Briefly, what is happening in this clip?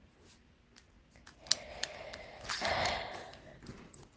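Square of origami paper rustling and crinkling faintly as fingers fold its corners in to the centre and press the creases.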